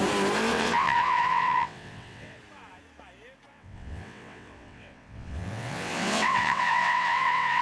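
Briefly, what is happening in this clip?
Fiat Uno doing a burnout: the engine is revved hard and the spinning front tyres squeal in a steady, high-pitched note. This comes in two loud bursts.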